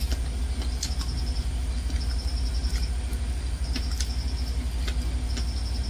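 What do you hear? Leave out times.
Chewing and small mouth clicks from eating a soft, ripe fig, with scattered sharp ticks, over a steady low hum.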